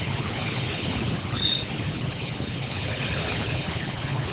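Dense motorbike and car traffic in a jam: a steady low rumble of engines.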